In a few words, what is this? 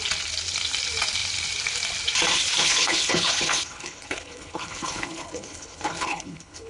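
frying food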